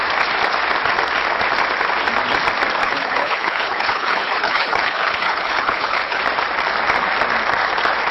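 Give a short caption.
Audience applauding: a long, steady round of clapping.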